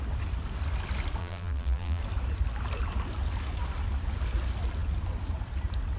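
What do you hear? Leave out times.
Calm sea water lapping and trickling gently around shoreline rocks, with a steady low rumble underneath.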